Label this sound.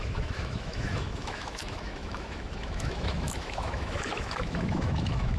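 wind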